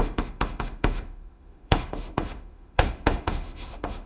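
Chalk writing on a blackboard: quick scratching and tapping strokes in three runs, with short pauses about one and a half seconds in and about two and a half seconds in.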